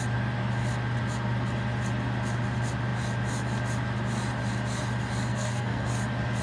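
Wooden graphite pencil scratching on sketchbook paper in short, quick strokes as circles are sketched lightly, with a steady faint hum underneath.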